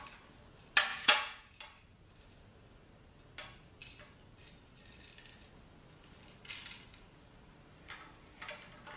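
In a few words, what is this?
tools on plate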